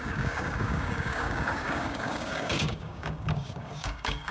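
Skateboard wheels rolling over rough asphalt with a steady rumble, then a loud sharp clack of the board a little under three seconds in, followed by a few lighter knocks.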